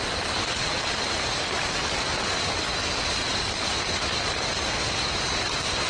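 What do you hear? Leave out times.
Steady outdoor background noise: an even hiss with a constant high-pitched whine running through it and a few faint clicks.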